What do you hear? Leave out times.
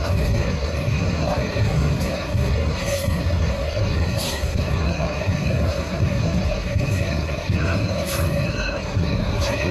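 Covered hopper cars of a long potash freight train rolling past: a steady low rumble of wheels on rail, with a continuous high squeal from the wheels against the rail and occasional clicks.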